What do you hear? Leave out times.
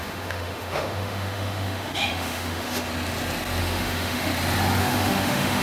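A car engine running steadily with a low hum.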